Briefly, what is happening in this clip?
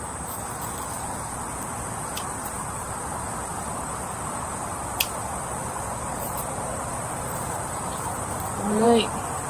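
Hand pruners snipping through zinnia stems.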